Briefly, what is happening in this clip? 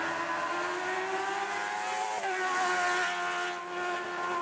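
Hillclimb race car engine at high revs.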